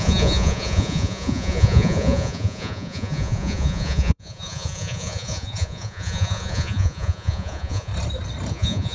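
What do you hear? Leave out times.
Tractor engine sound running with a low rumble.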